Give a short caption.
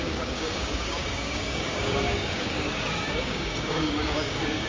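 Radio-controlled scale model Liebherr 754 crawler dozer driving and pushing soil.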